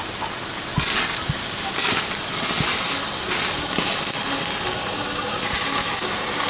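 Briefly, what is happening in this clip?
Hot hardwood lump charcoal sizzling and crackling in a kettle grill under a spit-roasting chicken, with irregular small crackles over a steady hiss.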